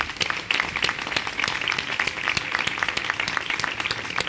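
Audience and panellists applauding: many hands clapping irregularly, starting just after a speaker's closing "gracias".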